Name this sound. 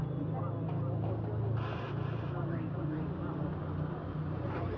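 vehicle engine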